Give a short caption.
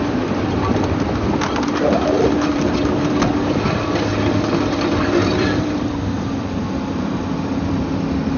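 Komatsu PC200 excavator's six-cylinder diesel engine idling steadily.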